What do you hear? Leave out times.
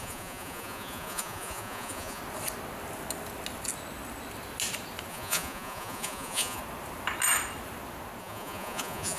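Scattered small metal clicks and taps from an old Swiss Army knife's blades and parts being handled.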